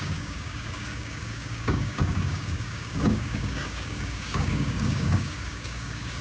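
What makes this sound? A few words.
stirring pan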